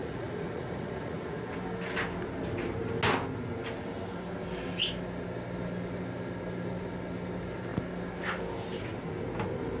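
Steady hum of an M7 commuter railcar heard inside its small restroom, with scattered clicks and rattles and one sharp knock about two and a half seconds in.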